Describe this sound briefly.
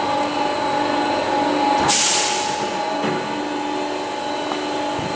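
Machinery of a door-panel laminating line running with a steady hum and several held tones.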